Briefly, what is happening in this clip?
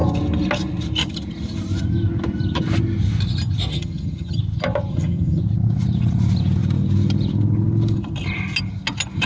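Light clicks and scrapes of hand work at the back of a Ford 5.4L engine as a replacement cylinder head temperature sensor is threaded in, with a few sharp metallic clinks.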